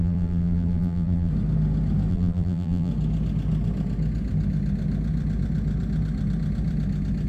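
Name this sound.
car engine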